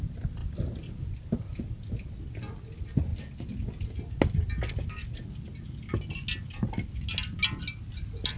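Thin skim ice floating on the lake, its shards clinking and tinkling against each other like glass, almost like tiny bells. Faint scattered light clicks that grow busier in the last few seconds.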